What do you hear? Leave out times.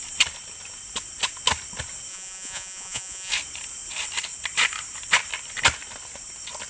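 A machete cutting and chopping a young bamboo shoot: dozens of sharp, irregular knocks and chops. Underneath runs a steady high-pitched drone of insects.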